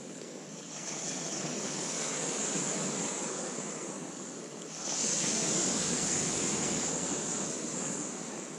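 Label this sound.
waves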